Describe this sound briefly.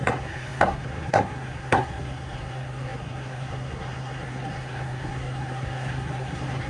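Kioti CK30 compact diesel tractor idling steadily.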